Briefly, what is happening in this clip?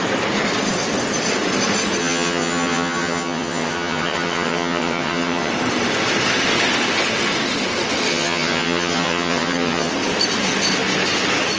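Freight train of high-sided open coal wagons rolling steadily past at close range: continuous wheel-on-rail rumble and clatter, with a faint high wheel squeal at times.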